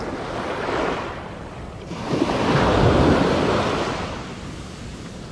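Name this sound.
waves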